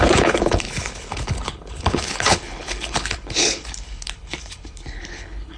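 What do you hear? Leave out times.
Butter slime being kneaded and stretched by hand, giving quick runs of soft sticky clicks and crackles, with a few louder squishes.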